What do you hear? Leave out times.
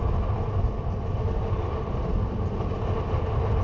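Steady wind rumble on the handlebar-mounted microphone, with the hum of a fat-tyre bicycle's knobby tyres rolling on asphalt.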